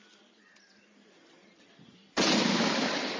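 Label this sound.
firecracker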